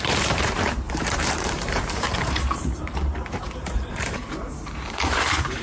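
Plastic bag crinkling and rustling as green onions are handled on a wooden cutting board. Near the end comes a louder stroke as a kitchen knife starts slicing the green onions.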